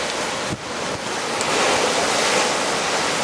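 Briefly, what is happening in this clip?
Steady wind buffeting the microphone over the wash of water, with the bow wave of a two-masted schooner splashing along its hull as it passes close by.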